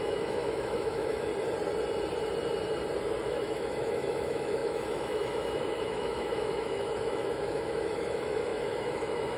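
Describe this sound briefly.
Pet grooming dryer blowing steadily: a constant rush of air with a steady hum that does not change throughout.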